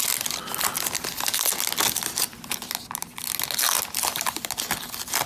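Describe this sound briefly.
Foil wrapper of a 2018 Topps Chrome baseball card pack being torn open and peeled back by hand, crinkling in irregular crackling bursts.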